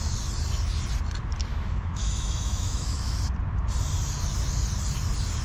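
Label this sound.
spray can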